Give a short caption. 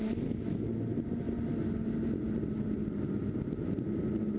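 Blade 350 QX quadcopter's motors and propellers buzzing in flight: a steady hum whose pitch drifts with throttle.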